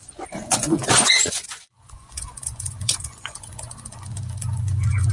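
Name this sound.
cooking pot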